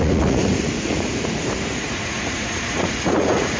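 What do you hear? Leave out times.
Motorboat running fast: engine rumble under loud rushing water and wind on the microphone.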